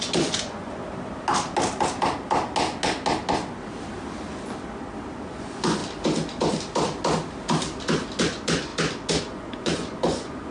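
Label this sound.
marker pen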